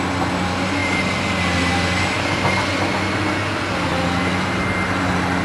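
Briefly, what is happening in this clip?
Cat 365C L excavator's C15 diesel engine running steadily under working load as it backfills.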